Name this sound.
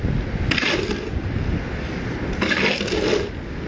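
hand tools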